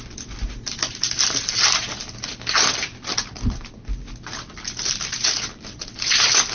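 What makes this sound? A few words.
card wrappers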